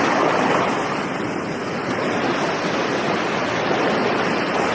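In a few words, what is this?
ocean waves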